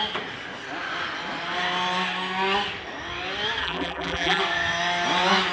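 Engines of small racing cars lapping a track, revving up repeatedly and dropping back as they accelerate and change gear. A steady low hum runs underneath.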